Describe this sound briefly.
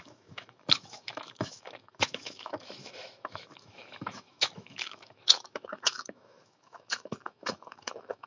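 Close-miked eating through a clip-on microphone: chewing chicken curry and rice eaten by hand, with many wet clicks and lip smacks.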